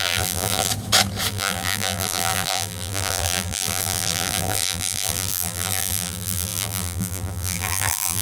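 Scissors snipping through a sheet of paper in short, irregular cuts, with the paper rustling as it is turned, a little louder near the end.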